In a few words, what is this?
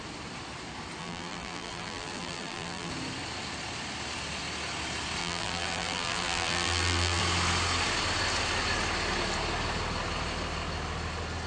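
vehicle engine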